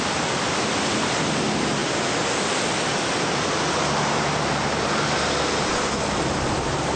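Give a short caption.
Steady rush of the flood-swollen Winooski River churning below.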